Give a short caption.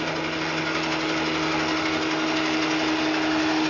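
Helicopter engine and rotor running steadily, heard from inside the cabin as a continuous drone with a steady hum.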